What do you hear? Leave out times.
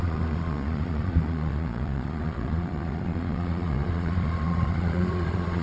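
Cat 312E tracked excavator's diesel engine running under load while the machine swings and works its boom, with hydraulic and track noise.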